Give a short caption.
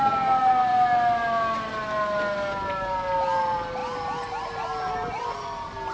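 Siren-like sliding tones.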